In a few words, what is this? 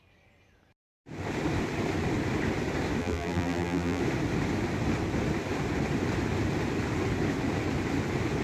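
stream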